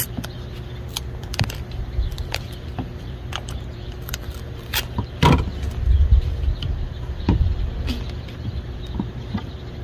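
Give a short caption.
Scattered small clicks, scratches and crinkles of fingers picking and peeling a sticker label off a heater hose, with a few sharper clicks, over a faint steady low hum.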